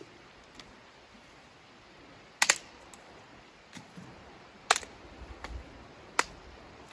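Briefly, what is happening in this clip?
Dry sticks cracking sharply as they are broken and gathered into a pile of kindling: a string of separate snaps.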